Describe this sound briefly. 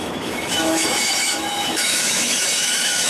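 A pair of English Electric diesel locomotives, a Class 40 and a Class 37, running past at low speed.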